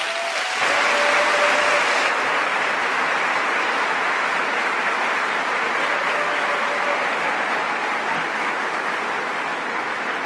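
Large audience applauding steadily, swelling about half a second in and then slowly easing off.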